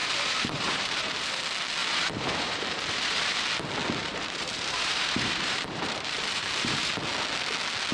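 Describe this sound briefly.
Fireworks display.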